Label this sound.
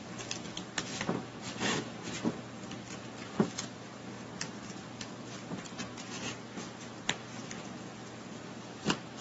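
scissors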